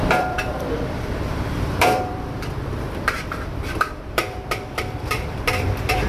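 Metal spatula striking and scraping a steel wok while frying mee goreng: a dozen or so sharp, irregularly spaced metallic clanks, several with a brief ring, over a low steady rumble.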